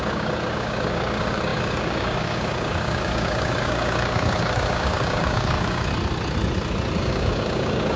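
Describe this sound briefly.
New Holland TD5040 tractor's diesel engine idling steadily with the hood open.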